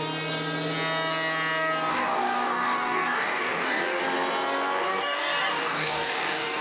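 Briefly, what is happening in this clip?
Woodworking jointer running as maple boards are pushed across its cutterhead to surface them: a steady motor pitch.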